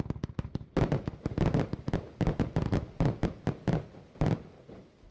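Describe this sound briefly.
Stienen 'The Secret Wizard' firework cake firing a long, rapid volley.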